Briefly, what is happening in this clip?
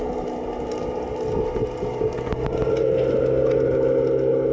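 Underwater sound picked up by a camera submerged in a harbour.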